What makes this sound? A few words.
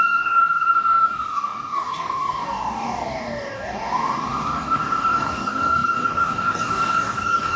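siren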